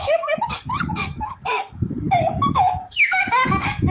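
A little girl laughing and giggling in a high voice, a string of short laughs with a quicker, pulsing laugh near the end.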